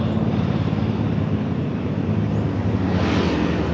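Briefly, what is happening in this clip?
Steady city road traffic, with engines running and vehicles passing close by now and then.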